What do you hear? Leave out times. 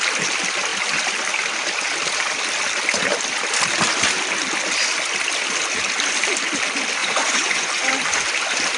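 Shallow rocky stream running and babbling around wellington boots as someone wades through it, with scattered splashes from the steps.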